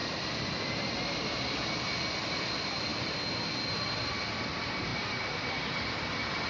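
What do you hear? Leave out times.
Boeing 747's four jet engines running as it taxis.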